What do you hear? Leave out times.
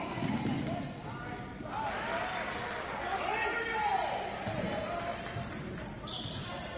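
Basketball game in a school gym: a ball bouncing on the hardwood court, with scattered shouting voices of players and spectators, all echoing in the large hall.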